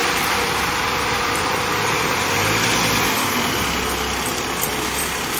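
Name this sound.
ambulance siren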